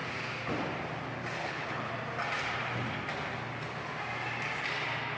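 Ice hockey arena ambience: a steady low hum under general crowd noise, with a single knock about half a second in.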